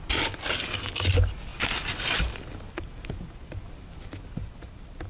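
Digging into soil and tree roots: three scraping, rustling strokes in the first two and a half seconds, then faint crackles and ticks.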